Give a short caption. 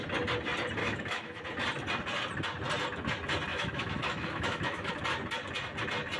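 Powertrac Euro 50 tractor's three-cylinder diesel engine running as the tractor is driven, heard from the driver's seat.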